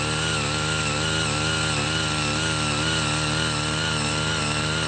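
Small power tiller engines running steadily at high revs while the rotary tines dig into the soil during a tilling depth test; the pitch wavers slightly up and down as the engines work under load.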